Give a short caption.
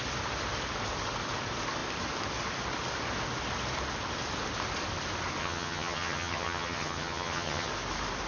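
Steady heavy rain falling, an even hiss of rain on the ground and surfaces.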